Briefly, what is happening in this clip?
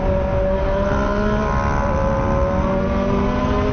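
BMW R1200 GS boxer-twin engine running under way at road speed, with a steady wind rumble on the microphone.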